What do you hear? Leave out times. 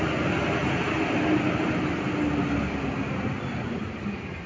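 Diesel engines of a tracked excavator and a Tata Prima tipper truck running steadily.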